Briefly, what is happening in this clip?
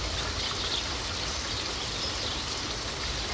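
Steady rushing, water-like ambient noise with a low rumble underneath, dotted throughout with brief high chirps or ticks.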